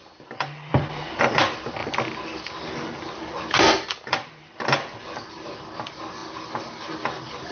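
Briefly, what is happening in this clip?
Manual hand staple gun firing staples through upholstery fabric into an armrest.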